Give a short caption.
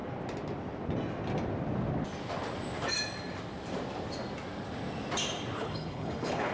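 Car assembly line floor noise.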